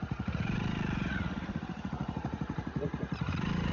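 Hero motorcycle's single-cylinder engine ticking over in a steady run of firing pulses. It is blipped up briefly about half a second in, then revved harder and louder near the end.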